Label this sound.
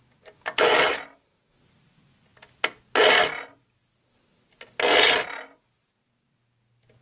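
saw file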